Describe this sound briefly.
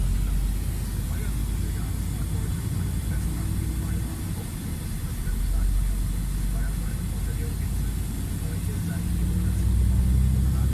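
Heavy truck's diesel engine heard from inside the cab at low road speed, a steady low rumble that swells and eases a few times as the driver works the throttle in slow traffic.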